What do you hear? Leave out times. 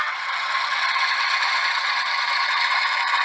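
Model freight train rolling along the track: a steady rattle and scrape of small metal wheels on rail.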